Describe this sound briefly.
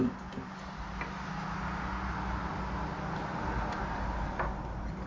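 Hand handling of the table saw's plastic switch parts and connectors: scattered clicks and knocks.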